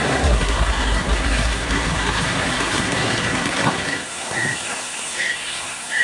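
Open safari vehicle running and driving over a dirt track, its engine and road noise dropping away about four seconds in as it stops. Then a bird repeats a short high chirp four times, a little under a second apart, with fainter bird calls around it.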